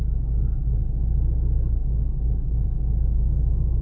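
Honda D16Y8 1.6-litre SOHC VTEC four-cylinder idling steadily, heard from inside the car's cabin, with a single brief click about four seconds in. The engine is warming up on a P28 ECU base map, which the owner finds runs it lean at idle.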